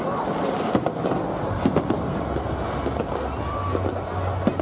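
Fireworks display popping and crackling, with sharp bangs at irregular intervals. A low steady hum sets in about two seconds in.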